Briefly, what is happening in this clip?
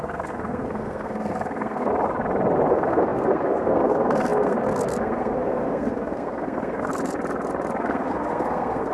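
F-35B jet engine and lift fan running in a vertical hover.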